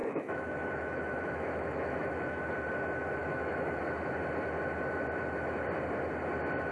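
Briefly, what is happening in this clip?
EMD SW1200RS diesel locomotive and its train running past.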